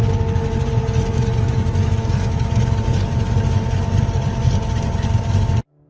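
Ford XY sedan's engine running steadily at idle, heard from beneath the car by the exhaust. It cuts off abruptly about five and a half seconds in.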